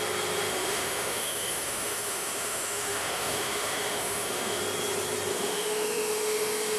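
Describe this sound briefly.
Corded circular saw running at a steady whine.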